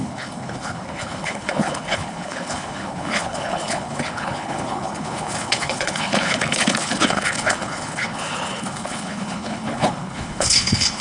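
West Highland white terrier playing with a basketball: dog sounds amid scattered light taps and scuffs, with a louder cluster of knocks about ten seconds in.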